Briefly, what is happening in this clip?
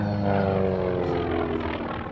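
A North American T-28 Trojan's radial engine and propeller, passing close and pulling up into a climb.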